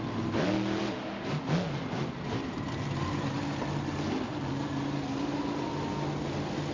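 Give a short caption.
Monster truck engine running hard, its revs rising and falling as the truck drives and turns in the dirt.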